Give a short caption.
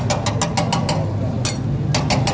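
Metal spatula chopping an egg omelette on a flat griddle.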